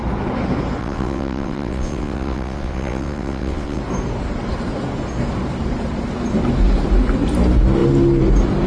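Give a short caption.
Passing motor traffic.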